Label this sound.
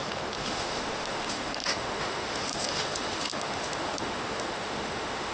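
clicks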